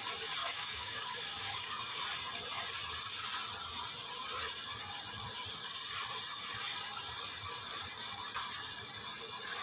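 Chicken and chopped tomato masala sizzling in a frying pan as a spoon stirs and scrapes through it, with a steady frying hiss. This is the tomatoes being fried and mixed into the chicken.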